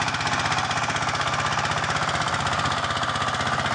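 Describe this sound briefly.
Single-cylinder diesel engine of a two-wheel power tiller pulling a loaded trolley, running steadily with a loud, rapid knocking chug.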